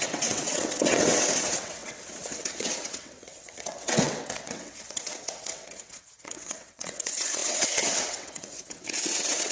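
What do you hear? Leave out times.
A USPS Priority Mail flat rate envelope being torn open and crumpled by hand: irregular bursts of tearing and crinkling paper.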